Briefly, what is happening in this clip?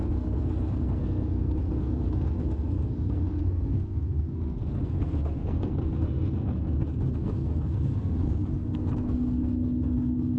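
Boat engine running steadily under way, a constant hum with a low rumble and no change in speed.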